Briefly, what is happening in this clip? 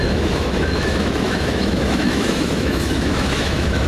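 Freight trains rolling past close by.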